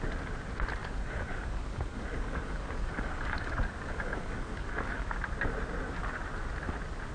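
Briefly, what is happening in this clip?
Knobby off-road tyres of a KMX Cobra recumbent trike rolling over dry leaf litter and dirt: a steady crackling patter with scattered knocks and rattles.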